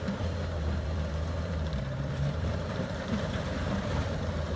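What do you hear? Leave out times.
Caterpillar skid steer loader's diesel engine running and working under changing load, its low note stepping up and down, with occasional metal clanks.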